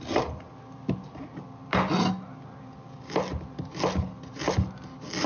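Chef's knife slicing peeled fresh ginger on a cutting board: separate, irregular knife strikes about once a second, the loudest about two seconds in.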